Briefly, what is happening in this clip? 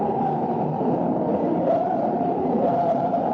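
Muffled, low-fidelity audience recording of a live concert in an arena: a loud, dense wash of band and crowd sound with wavering tones, dull as if the treble were cut off.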